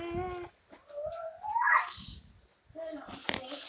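A child's wordless vocalising: a held note, then a rising, whiny squeal about a second in, and a few short sounds near the end.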